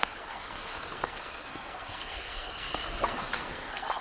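Shallow river water running steadily over a stony bed, with scattered faint ticks and a brief high hiss about two seconds in while a hooked trout is played and brought to the landing net.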